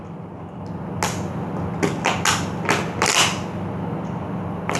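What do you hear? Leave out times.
Empty plastic water bottle crinkling and clicking in irregular bursts as a baby grabs and squeezes it, over a low steady hum.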